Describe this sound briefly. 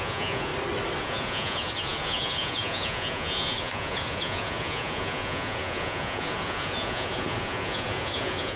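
Steady, high-pitched drone of insects, with short bird chirps scattered throughout.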